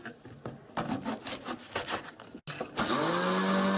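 Clicks and knocks of an electric food chopper's plastic bowl and lid being handled, then about three seconds in its motor starts, rising in pitch as it spins up and running steadily, chopping stale bread into crumbs.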